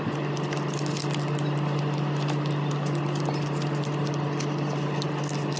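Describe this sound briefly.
Clear plastic binder sleeves rustling and crinkling as photocards are handled and slid into the pockets, with scattered light clicks and taps. A steady low hum runs underneath.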